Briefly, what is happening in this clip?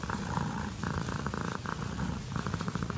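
Domestic cat purring softly and continuously while having its cheek and head scratched.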